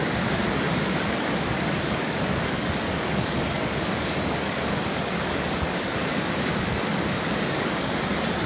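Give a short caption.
Ocean surf breaking and washing up a sandy beach: a steady, unbroken rush of noise with no clear rise and fall of single waves.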